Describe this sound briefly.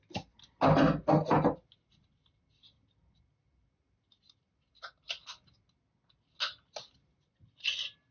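Parts of an electric coffee grinder being handled and taken apart.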